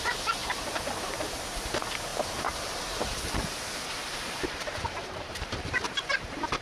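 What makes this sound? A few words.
frying pan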